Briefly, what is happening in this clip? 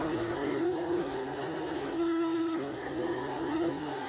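Ford Mustang's engine held at high revs during a burnout.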